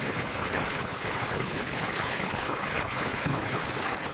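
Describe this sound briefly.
A long barrage of firecrackers going off in very rapid succession, a dense continuous crackle that never pauses.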